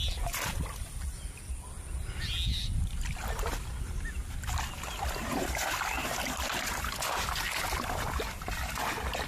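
Shallow pond water splashing as a person wades through it and plunges a bamboo polo fish trap down into the water, a busy run of splashes in the second half. A single knock about half a second in.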